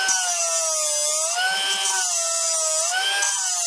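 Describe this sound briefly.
Small air-powered cut-off grinder whining as its disc grinds the teeth of a reciprocating saw blade, giving each tooth back its hook.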